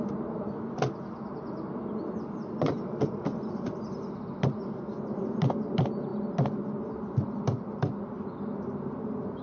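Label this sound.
cordless drill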